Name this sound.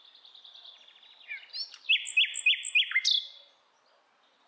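songbird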